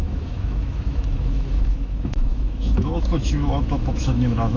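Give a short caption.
Car engine and tyre rumble heard from inside the cabin as the car pulls away from a standstill and accelerates on a wet road.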